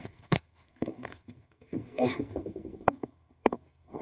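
Handling noise, rustling with a few sharp clicks and knocks, the sharpest about three seconds in.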